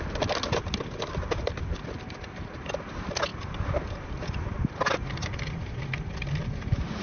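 Hard plastic parts of a Perfect Grade Unicorn Gundam Perfectibility display base being handled and fitted together: scattered clicks and knocks, with one sharp snap about one and a half seconds in, over soft handling noise.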